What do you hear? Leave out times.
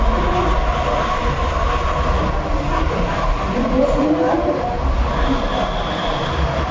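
Steady low rumble and background noise of the room, with no voice, picked up while the lecture's microphone has cut out.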